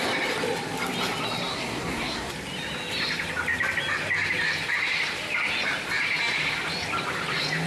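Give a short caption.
Wild animal calls.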